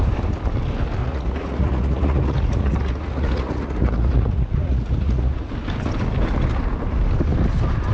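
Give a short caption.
Wind buffeting the action camera's microphone over the rumble of an electric mountain bike's tyres on a dirt singletrack, with frequent small clicks and rattles from the bike as it rides over the rough ground.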